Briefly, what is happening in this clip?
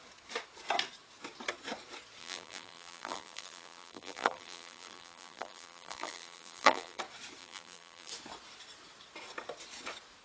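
Wooden barrel staves of oak and mulberry clicking and knocking against each other and against a metal hoop as they are fitted into the ring one at a time.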